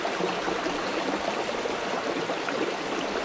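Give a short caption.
Steady rush of running water.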